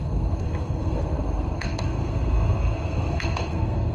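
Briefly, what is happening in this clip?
About nine short, light clicks from a hand on a plastic aroma diffuser, spaced irregularly and some in quick pairs, over a steady low rumble.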